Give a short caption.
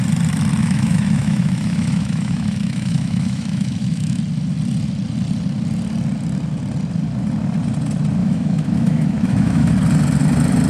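A pack of Briggs & Stratton LO206 single-cylinder four-stroke kart engines running together.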